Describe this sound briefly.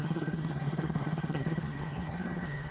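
Helicopter in flight heard from inside the cabin: steady rotor chop and engine drone with a steady high whine on top.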